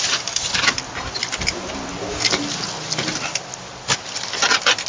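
A long slicing knife cutting through smoked beef brisket on a cutting board, with scattered light clicks and taps as the blade meets the board, the sharpest ones near the end.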